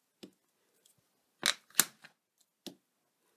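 Small wood-mounted rubber stamp knocked down onto cardstock on a craft mat: a few separate sharp taps, the loudest two close together about one and a half seconds in.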